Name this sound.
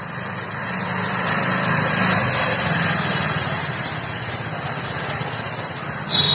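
vehicle horn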